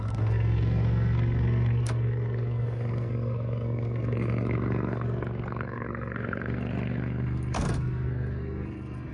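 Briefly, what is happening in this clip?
1985 Nissan 720 pickup's rebuilt four-cylinder engine idling steadily.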